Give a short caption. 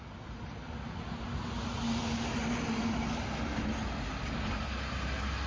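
Diesel semi truck approaching and passing close by.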